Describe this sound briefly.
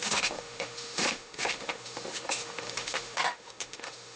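Kitchen knife chopping Korean winter radish into small cubes on a plastic cutting board.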